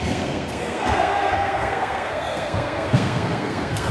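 Badminton rally in a large indoor hall: players' feet thud on the court, and there are sharp racquet-on-shuttlecock hits near the end, over a murmur of voices around the hall.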